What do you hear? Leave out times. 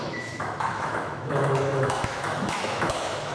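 Table tennis rally: a celluloid ball clicking off rubber-covered bats and bouncing on the table, a steady run of sharp clicks.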